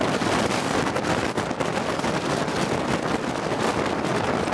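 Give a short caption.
Strong wind buffeting the microphone of a bike-mounted GoPro action camera: a steady, unbroken rushing noise.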